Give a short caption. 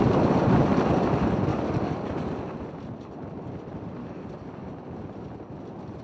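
Wind and road rush from a moving car, heard out of its open side window.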